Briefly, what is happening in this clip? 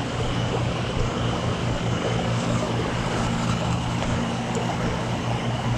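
A steady low hum under an even background hiss, with a few faint clicks.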